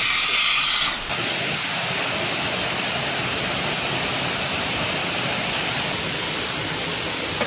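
A steady, even rushing of a valley stream's water. It comes in abruptly about a second in, after a short loud passage with a sharp click that cuts off.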